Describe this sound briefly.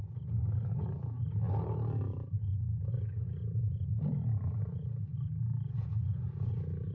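Lions growling at a kill.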